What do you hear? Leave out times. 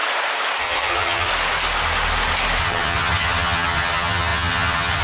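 Steady rain-like hiss of water in a flooded concrete tunnel, with a few faint splashes.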